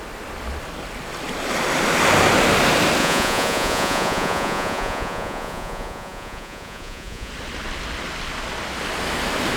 Taitung County, Taiwan - Waves and helicopters
The weather is very hot, Sound of the waves, Waves and helicopters
Zoom H6 XY +NT4